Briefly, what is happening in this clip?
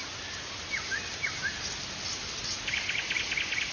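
Steady rain falling, with birds calling through it.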